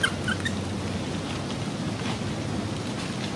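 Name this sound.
monkey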